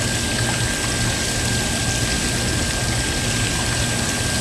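Steady outdoor background noise: an even hiss over a low hum, with two faint steady high tones.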